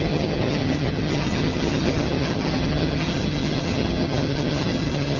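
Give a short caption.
CSX freight train of covered hopper cars rolling past, a steady, unbroken noise of the cars' wheels running on the rails.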